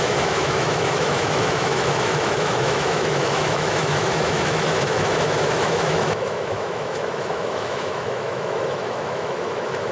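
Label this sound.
stream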